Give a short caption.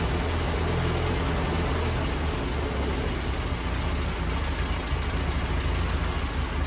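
1947 Ford 2N tractor's four-cylinder flathead engine idling steadily, running on newly installed ignition points and condenser.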